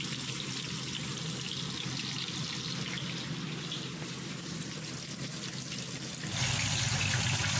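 Whole chicken deep-frying in a pan of hot oil: a steady, dense sizzle with fine crackling, which turns louder about six seconds in.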